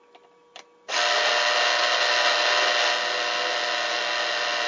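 Milling machine with a half-inch end mill cutting into a metal drive-center blank: a steady cutting noise that starts abruptly about a second in and drops in level about two seconds later.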